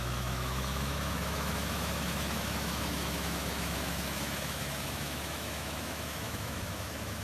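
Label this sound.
tractor engine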